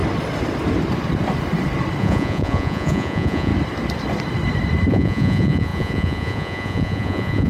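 Class 375 Electrostar electric multiple unit standing at the platform with its equipment running: a steady high-pitched whine over uneven low noise.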